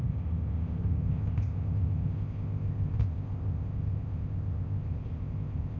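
Steady low hum of a running room air conditioner. Twice there is a faint light click as small metal carburetor linkage parts are handled.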